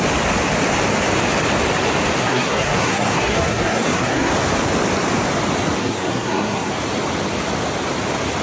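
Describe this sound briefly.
A small backyard stream in flood, swollen by heavy rain into a deep, fast river, rushing past as a steady, unbroken roar of churning water.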